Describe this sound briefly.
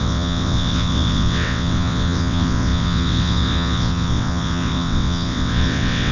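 Steady, high trilling of an insect chorus.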